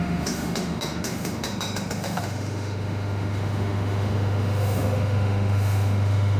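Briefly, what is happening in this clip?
A small hollow plastic ball bouncing on a hard stone floor: about ten sharp clicks coming quicker and fainter as it settles.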